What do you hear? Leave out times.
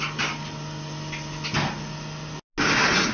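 Heavy scrap-processing machinery running with a steady low engine hum, broken by occasional clanks and bangs of heavy steel scrap being handled and fed into an inclined scrap shear.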